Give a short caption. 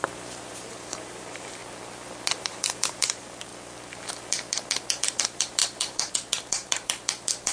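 A series of sharp, light clicks: a short run of about five.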